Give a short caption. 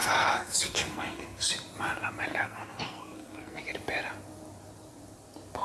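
A man whispering close to the microphone.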